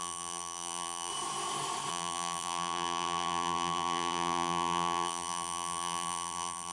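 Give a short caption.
CNC router's circular saw blade spinning and cutting: a steady whine over a continuous rasp.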